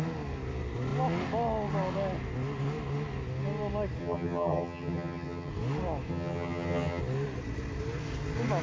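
Ski-Doo Summit 850 two-stroke snowmobile engine revving up and down over and over as the throttle is worked through deep powder.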